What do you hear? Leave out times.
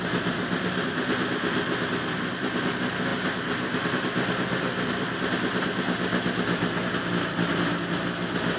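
Volkswagen Golf Mk2 rally car's engine idling steadily, with no revving.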